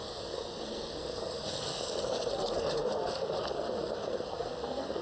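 Water in a cedar tub boiling hard around red-hot tuff stones, a steady seething hiss. About two seconds in it swells into a louder hissing, crackling surge that dies back over the next two seconds.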